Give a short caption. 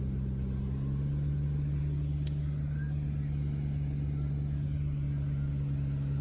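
Car engine and road noise heard from inside the cabin while driving, a steady low drone.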